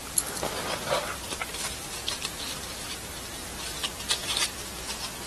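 Soft handling noise from a stack of Panini Select basketball trading cards being flipped through in the hands: a scatter of faint clicks and short slides of card against card.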